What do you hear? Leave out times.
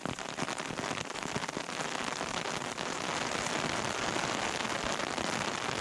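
Steady rain falling in conifer forest, with many separate drops ticking close to the microphone.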